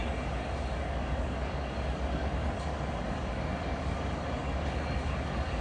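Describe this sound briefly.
Norfolk Southern diesel locomotives rolling slowly past: a steady low engine rumble with faint high steady tones.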